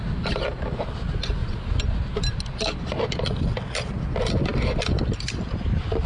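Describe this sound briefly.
Wind buffeting the camera microphone as a low, constant rumble, with scattered short clicks and scrapes as a round black disc and a bundle of blue poles are handled.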